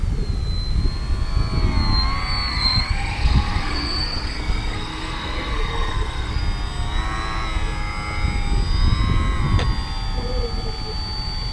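RC Zivko Edge aerobatic model airplane's motor running in flight, its pitch dipping and rising with throttle changes.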